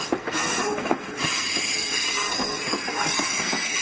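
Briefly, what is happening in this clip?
A London Midland Class 350 electric multiple unit running through the station, its wheels clicking over rail joints.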